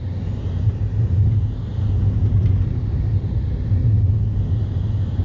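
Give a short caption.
Steady low rumble of a road vehicle's engine and tyres while driving along at speed, heard from inside the vehicle.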